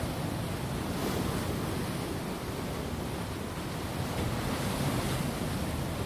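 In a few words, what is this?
water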